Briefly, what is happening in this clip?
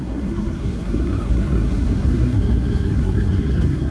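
Boeing 737-800's CFM56-7B turbofan engines spooling up to takeoff thrust, heard from inside the cabin by the wing.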